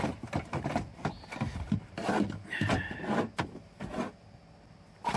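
Plastic instrument cluster of a 1997 Ford F-series truck being wiggled and worked out of the dash: irregular clicks, knocks and plastic scraping on plastic, with a louder rattle near the end.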